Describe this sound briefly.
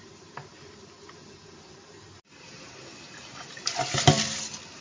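Mutton stock boiling hard in a metal pot with soaked rice just added, bubbling and spluttering in irregular pops and splashes.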